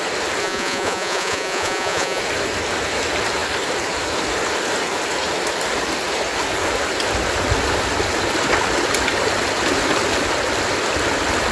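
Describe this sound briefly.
Stream water rushing steadily, the flow swollen after rain, with a few faint clicks.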